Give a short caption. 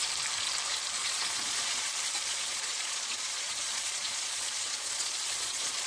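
Marinated chicken pieces sizzling steadily in hot mustard oil in an iron kadai. The metal spatula clicks and scrapes against the pan a few times as the meat is stirred.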